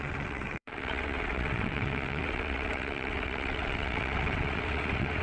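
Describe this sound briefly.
New Holland 3630 tractor's three-cylinder diesel engine running under heavy load as the tractor, stuck in deep sand with a land leveller hitched on, strains to pull free.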